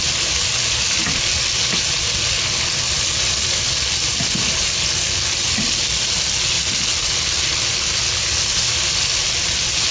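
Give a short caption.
Beef and sliced onions sizzling in a frying pan, a steady hiss, with occasional light knocks and scrapes of a wooden spoon stirring.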